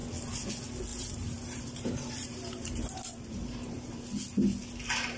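Soft rustling and light snapping as moringa (malunggay) leaves are stripped by hand from their stalks. A few louder handling sounds come about two, three and four and a half seconds in.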